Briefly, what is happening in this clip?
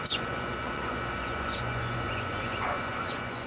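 Birds chirping outdoors in short, separate calls.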